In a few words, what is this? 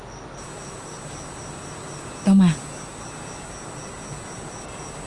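cricket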